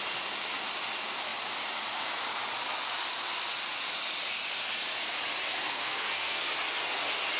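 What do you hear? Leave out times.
Boeing 747-200's jet engines at taxi power passing close by: a loud, steady rushing noise of engine exhaust and jet blast, with a faint whine that fades out early.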